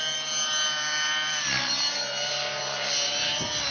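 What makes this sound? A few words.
RC helicopter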